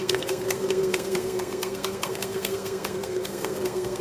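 Fine, irregular crackling clicks from the surface of a clay pot of pinto beans as it nears a boil and seasoning granules are sprinkled onto the foam, over a steady low hum.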